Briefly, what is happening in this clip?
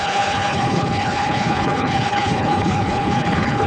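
Radio-controlled jet ski under way: the steady high whine of its electric motor driving the jet pump, over rushing, splashing water.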